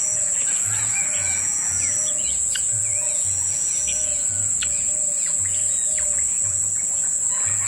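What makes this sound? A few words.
fowl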